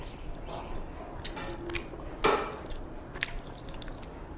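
Close-miked biting and chewing of a crumbly pastry: scattered crisp crunches, the loudest about halfway through.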